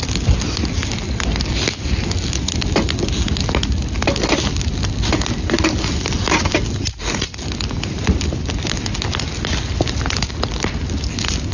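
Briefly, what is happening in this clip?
Wood campfire crackling, with irregular sharp pops over a low, steady hiss of burning.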